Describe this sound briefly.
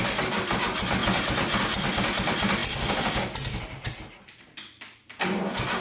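Air-cooled Volkswagen flat-four engine of a long-stored VW trike being started on choke.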